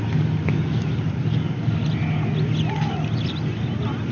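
Open-air ambience: a steady low rumble with faint, scattered high chirps and two light clicks in the first second.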